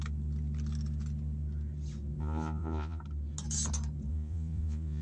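A steady low mechanical hum, with a few light metallic clinks about two and a half seconds in and a short bright rattle a second later, as a caught blue catfish hanging from a hand-held scale is handled and lowered onto the boat deck.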